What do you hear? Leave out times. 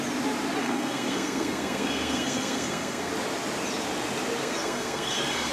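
Steady outdoor background noise with scattered short bird chirps.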